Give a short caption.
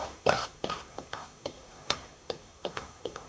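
Plastic Schleich horse figurines tapped and set down on a wooden floor.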